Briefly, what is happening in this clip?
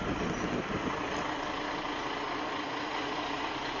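Diesel railcar running, heard from inside the car: steady engine and wheel noise.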